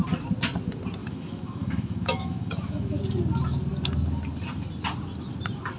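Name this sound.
eels in water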